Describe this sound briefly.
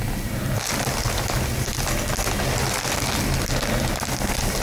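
Paper headrest cover crinkling and rustling under a head as hands hold and work the neck.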